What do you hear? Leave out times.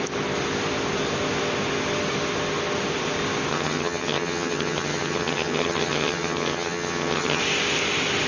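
Steady industrial machinery drone of a blast furnace cast house while iron is being cast.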